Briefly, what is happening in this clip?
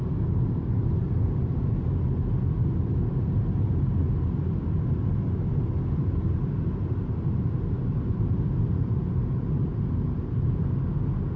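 Steady low road rumble inside a car's cabin while it drives at expressway speed: tyre, engine and wind noise.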